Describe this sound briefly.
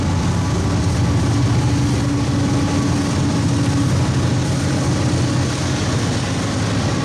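Freight train of loaded rock hopper cars rolling past on the rails, a steady noise of steel wheels on track.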